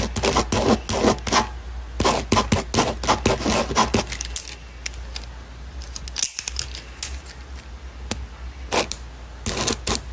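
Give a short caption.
Ballpoint pen writing on paper: quick scratching strokes and small ticks in bursts, with short pauses between them.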